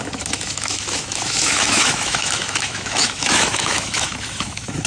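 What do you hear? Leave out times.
Gift wrapping paper crinkling, crumpling and tearing in repeated bursts as a present is unwrapped.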